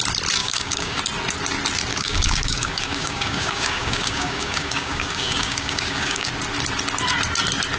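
Thick tomato-onion masala gravy boiling in a kadhai, spluttering with many irregular sharp pops over a steady hiss, stirred with a spoon. A dull bump about two seconds in.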